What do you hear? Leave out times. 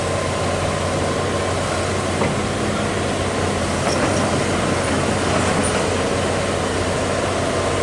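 Heavy diesel engine running steadily at an even, unchanging speed, with a few faint knocks along the way.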